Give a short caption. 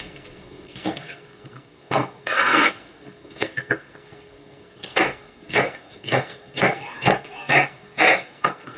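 Knife slicing okra on a plastic cutting board.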